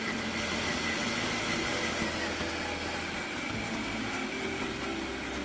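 Electric stand mixer running steadily, its dough hook kneading a yeast dough in a steel bowl, with a thin, high motor whine over the machine noise.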